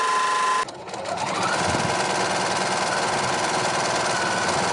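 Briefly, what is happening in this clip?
Ricoma multi-needle embroidery machine stitching a patch at a steady speed.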